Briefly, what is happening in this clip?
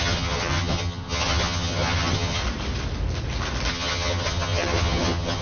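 Thin clear plastic packaging crinkling and rustling at irregular moments as folded T-shirts inside it are handled.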